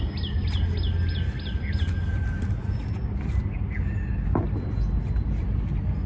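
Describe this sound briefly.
A cricket bat hitting a ball again and again in knocking practice.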